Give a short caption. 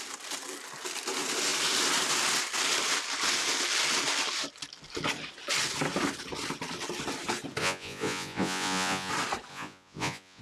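Plastic packaging wrap crinkling and rustling as a replica football helmet and its box are handled.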